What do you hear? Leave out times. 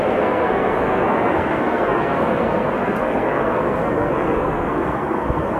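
Airbus A400M's four Europrop TP400 turboprop engines running as the aircraft touches down and rolls out, a steady rushing noise that slowly fades.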